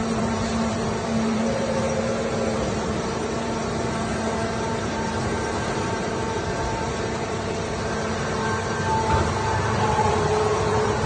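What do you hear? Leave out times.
Horizontal automatic baler running.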